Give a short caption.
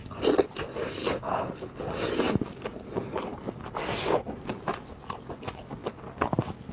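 Close-miked eating sounds: wet chewing and biting of braised meat on the bone, with many sharp, irregular mouth clicks and smacks.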